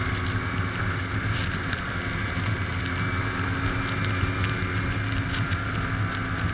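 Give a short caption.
2006 Arctic Cat Sabercat 700 snowmobile's two-stroke twin engine running steadily at speed.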